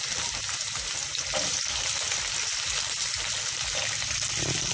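Diced pumpkin, carrot and okra sizzling in a frying pan as they are pre-cooked, a steady crackling hiss.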